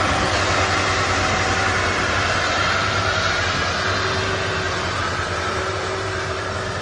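Maxxi Bimo 102L rice combine harvester running steadily while cutting and threshing paddy, a loud constant mechanical drone with a low hum. It slowly grows quieter as the machine moves away.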